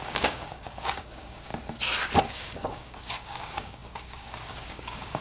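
Hardcover picture books being handled and swapped: faint rustling and rubbing with a few soft knocks.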